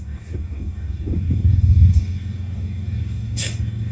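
Low vehicle rumble, swelling to its loudest about halfway through and then easing off, with a brief hiss near the end.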